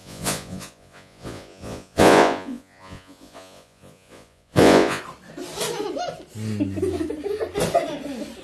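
Two latex party balloons popped by a child with a pointed tool: two sharp bangs about two and a half seconds apart, with a few light taps before them.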